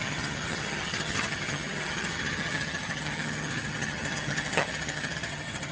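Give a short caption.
Two-stroke chainsaw cutting firewood logs, its engine pitch swinging up and down as the blade bites and frees.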